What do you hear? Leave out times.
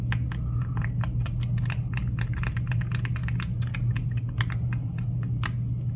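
A wooden craft stick stirring resin and green pigment in a small plastic cup, giving quick irregular clicks as it taps and scrapes against the cup. A steady low hum runs underneath.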